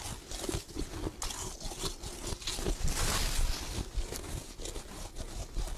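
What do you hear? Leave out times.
Soft snow being chewed close to the microphone.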